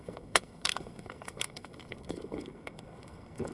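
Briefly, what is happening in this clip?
Scattered sharp clicks and light knocks from a scooter's plastic handlebar top panel being handled and fitted.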